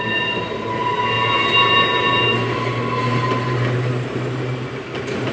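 Manx Electric Railway tramcar No. 20 and its trailer rounding a curve, the wheels squealing on the rails in a high, steady ringing that fades out about four seconds in. Under it runs a low hum, and a sharp click comes near the end.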